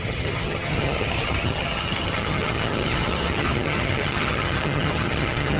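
Boat engine running steadily under way, with water rushing past the hull. Wind buffets the microphone with a couple of low gusts near the end.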